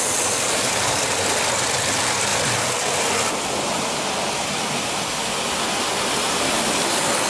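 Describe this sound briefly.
American Flyer S-gauge Silver Flash model diesel train running on the layout track, its motor and wheels making a loud, steady rattling run.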